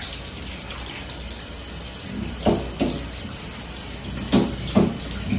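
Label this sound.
shower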